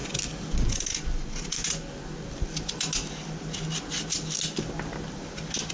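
Kitchen knife shaving the hard skin off a pumpkin: a run of short, irregular scraping cuts as the blade strips the peel.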